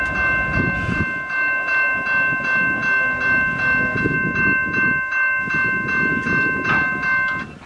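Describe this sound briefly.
Rear GE ES44AC locomotive and double-stack cars of a freight train rumbling past.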